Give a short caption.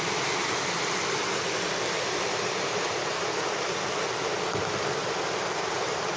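River water rushing steadily over rocks in a shallow riffle.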